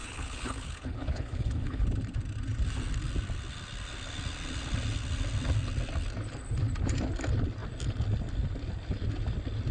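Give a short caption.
Wind buffeting the microphone over the rumble and rattle of a cyclocross bike riding over rough, dry ground, with frequent sharp clicks and knocks.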